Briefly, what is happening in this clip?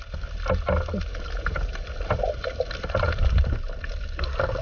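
Water moving against an underwater camera's microphone: a constant low rumble with irregular knocks and swells of sloshing.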